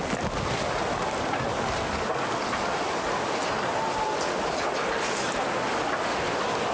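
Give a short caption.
Audience chatter: many people talking at once in a steady babble.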